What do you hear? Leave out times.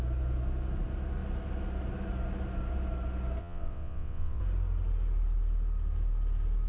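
Classic Hymer motorhome's engine and road rumble heard from inside the cab while driving. The engine note rises and falls several times as it speeds up and slows down.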